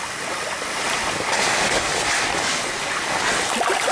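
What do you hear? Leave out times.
Splashing and sloshing in shallow lake water at the shoreline.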